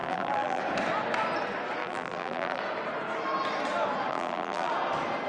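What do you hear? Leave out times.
Dodgeballs thrown and smacking off players and bouncing on a hard gym floor, under steady overlapping shouting and calls from many voices, echoing in a large hall.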